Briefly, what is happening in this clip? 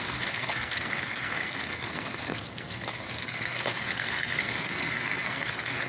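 Toy RC Ford Bronco running along pavement: the small electric motor and plastic gearbox whirring steadily, with the hard plastic tyres rolling over concrete and asphalt.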